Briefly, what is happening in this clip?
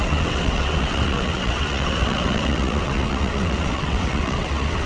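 JR 205 series electric commuter train running on the tracks with a steady low rumble.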